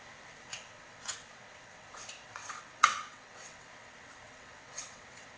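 A spoon and fork clink and scrape against a plate in a few light clicks. One sharp, ringing clink about two and a half seconds in is the loudest.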